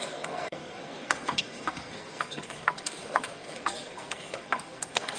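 Table tennis rally: the celluloid-type ball clicking off rubber-faced rackets and the table in quick, irregular succession. A brief falling cry comes near the end.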